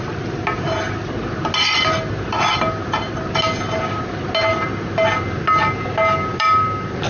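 Steel kitchen utensils clinking: a metal spoon and a pan knocking against a steel mesh strainer while hot jaggery syrup is emptied out. About a dozen ringing taps come at uneven intervals, and the loudest is near the end.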